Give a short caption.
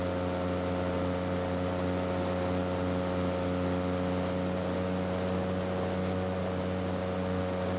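Titan Tornado II light aircraft's engine and propeller droning steadily in cruise, heard inside the cockpit.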